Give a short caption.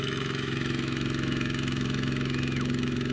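Two-wheel walking tractor's single-cylinder diesel engine running steadily under load as it pulls a trailer loaded with rice sacks through a muddy paddy field.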